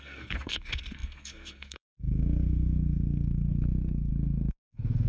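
Light scraping and clattering of riding gear being handled on stony ground. After an abrupt cut, a motorcycle engine runs steadily at a low pitch, breaks off, and comes back louder near the end.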